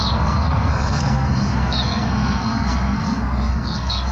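Small birds chirping: short high chirps, each falling in pitch, about every second, over a steady low rumble.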